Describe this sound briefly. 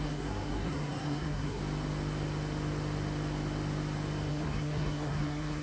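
Steady electrical hum with an even hiss; no chopping strokes stand out.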